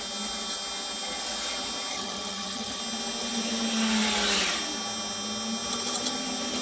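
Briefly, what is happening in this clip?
A steady low hum that slowly wavers in pitch, with a few faint metallic clicks as steel hex nuts are spun by hand along a bolt held in a vise.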